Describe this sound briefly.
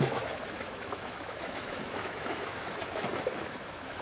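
Small ocean waves lapping and splashing at the shore.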